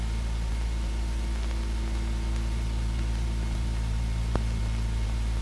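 Steady hiss and low hum of an old film soundtrack, with one faint click about four and a half seconds in.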